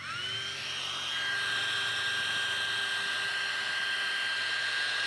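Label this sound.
hair dryer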